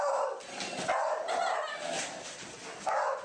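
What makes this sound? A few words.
dog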